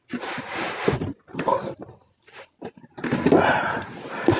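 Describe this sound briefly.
Scattered knocks and clicks from handling a socket ratchet at the windshield wiper arm nut.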